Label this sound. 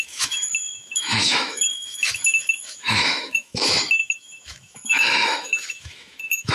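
breathing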